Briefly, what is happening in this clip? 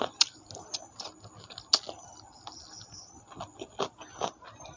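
Close-miked eating sounds: wet chewing and lip smacking of rice and curry eaten by hand, an irregular run of sharp clicks and smacks.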